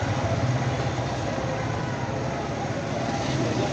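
Small motorcycle engine running steadily at low speed, heard from on the bike, under a haze of street and road noise.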